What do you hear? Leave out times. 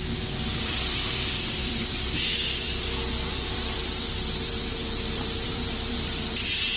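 Pulp-moulding shoe-tree forming press working.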